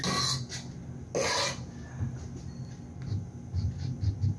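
A metal cake spatula scraping through whipped cream, twice in quick succession: two short rasping scrapes about a second apart, then only faint handling noise.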